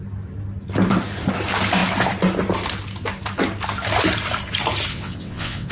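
Cat splashing and thrashing in a bathtub full of water, with the water sloshing against the tub, over a steady low hum. The splashing starts after a second or so of silence and goes on in irregular bursts until the cat scrambles out over the rim near the end.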